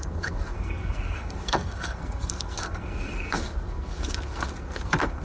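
A few sharp light clicks from handling, the last two close together near the end, over a low steady rumble.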